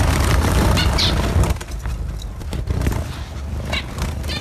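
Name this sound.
bird wings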